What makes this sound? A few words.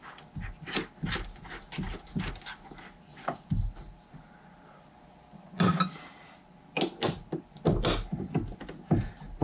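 tool handling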